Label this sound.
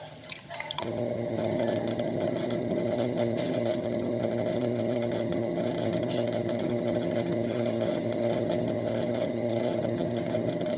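pottery wheel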